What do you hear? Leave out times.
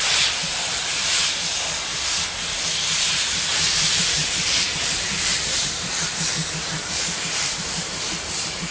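DR class 52.80 steam locomotive letting off steam.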